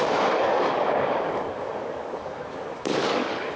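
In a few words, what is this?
firework cake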